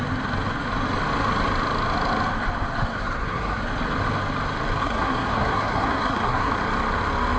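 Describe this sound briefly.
Small go-kart engines running on track, a steady buzzing note that rises and falls slightly as the karts accelerate and slow through the corners.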